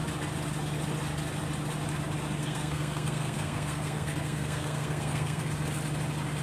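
A large ship's engine running steadily: an even, low drone that holds one pitch throughout.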